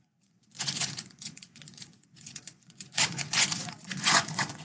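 Baseball card pack wrapper crinkling and tearing as it is opened. The rapid crackly rustling starts about a second in and is loudest in two spells past the middle.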